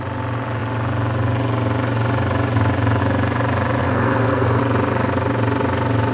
Silverstone Circuit, Towcester, UK - day of champions 2013 ... pit lane walkabout ...
day of champions ... silverstone ... pit lane walkabout ... rode lavaliers clipped to hat to ls 11 ...
England, United Kingdom, 29 August 2013, 14:08